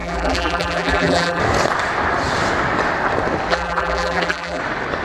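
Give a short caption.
Hockey skates scraping and carving on the ice, with frequent sharp clacks of sticks and puck hits.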